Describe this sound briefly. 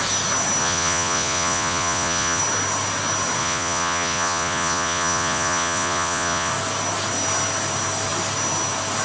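Vacuum cleaner running steadily with a high whine over its rushing noise.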